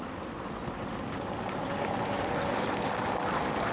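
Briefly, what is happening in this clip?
A sled dog team and the rig it pulls coming along a snowy trail and passing close.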